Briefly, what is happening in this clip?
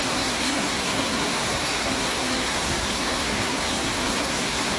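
Shallow stream water rushing steadily over a rocky riffle.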